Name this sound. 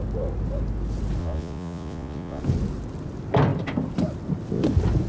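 van door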